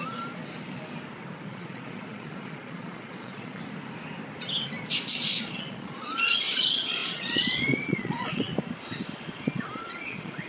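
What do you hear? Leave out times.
Birds calling.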